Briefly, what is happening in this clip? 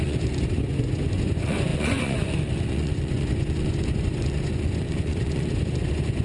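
Sport-bike engines idling with a steady low rumble.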